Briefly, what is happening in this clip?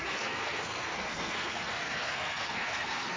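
Torrential rain pouring down, a dense, steady hiss that holds at one level throughout.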